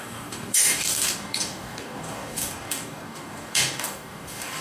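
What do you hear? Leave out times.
Baked buns and hands on a glass cake stand: a few sharp clinks and taps.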